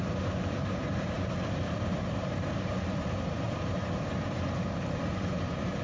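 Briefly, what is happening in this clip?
Small rice combine harvester running steadily under load as it harvests, its engine and machinery making an even drone that slowly grows a little fainter as the machine moves away.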